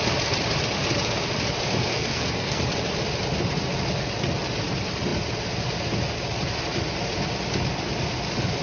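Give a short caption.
Heavy rain beating on a moving car's roof and windscreen, heard from inside the cabin, over the steady hum of the engine and tyres on the wet road.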